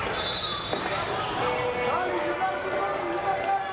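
Several voices of players and spectators calling and shouting over one another in a large indoor sports hall, with no clear words.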